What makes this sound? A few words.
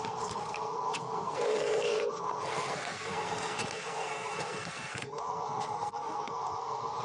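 RC truck motor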